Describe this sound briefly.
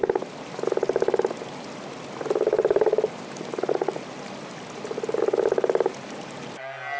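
A run of animal sounds.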